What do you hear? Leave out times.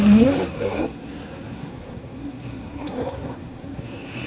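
Pit bull snoring in its sleep.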